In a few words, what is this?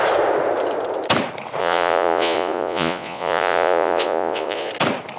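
pistol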